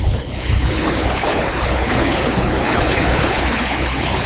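Ocean surf washing against jetty rocks, with a rush of water that swells about halfway through and eases near the end. Wind buffets the microphone underneath as a low rumble.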